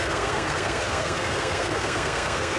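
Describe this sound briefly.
Creek water running over small cascades.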